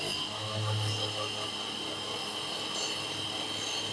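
Boda brushless wall chaser running steadily with a high whine as its blades cut a groove into a wall.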